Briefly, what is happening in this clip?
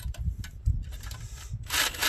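Cordless drill turning a 1-3/8-inch Milwaukee Hole Dozer bi-metal hole saw, cutting a vent hole through the thin rusty steel of a cement mixer drum.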